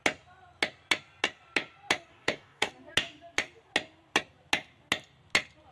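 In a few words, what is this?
machete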